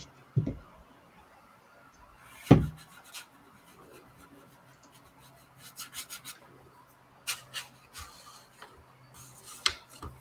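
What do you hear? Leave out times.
Ink brush scratching and dabbing on paper: a run of short, faint scrapes and taps.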